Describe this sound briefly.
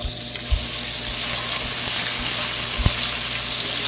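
Butter sizzling as it melts and fries in a hot nonstick frying pan.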